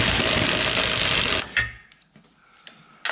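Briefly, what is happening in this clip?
Metal tools and parts clatter and click.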